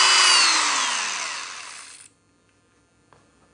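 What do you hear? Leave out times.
DeWalt DW106 corded drill running on the output of a homemade 12 V to mains inverter.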